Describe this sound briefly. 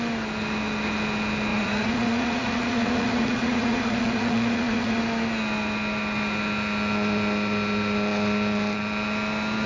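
E-flite 450 brushless electric motor (860 kV) spinning a 10x5 propeller, heard from on board the plane: a steady buzzing drone over a rush of passing air.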